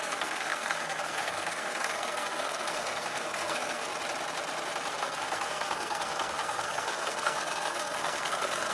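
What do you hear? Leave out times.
Old Kubota single-cylinder diesel engine on a walk-behind hand tractor, running steadily under load while levelling a flooded rice field.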